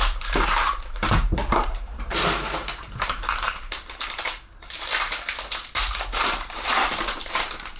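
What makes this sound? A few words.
foil wrapper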